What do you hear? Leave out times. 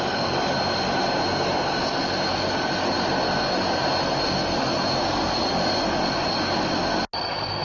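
Propeller aircraft engines running steadily, with a constant high whine over the engine noise.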